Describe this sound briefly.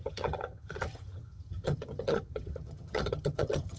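A series of sharp clicks and knocks from hands working around the open air-handler cabinet.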